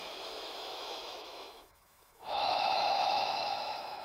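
A man's audible breathing while holding a yoga pose: a faint breath, a short silent pause about two seconds in, then a longer, louder breath that slowly fades.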